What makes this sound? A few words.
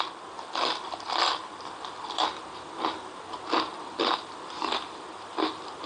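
chewing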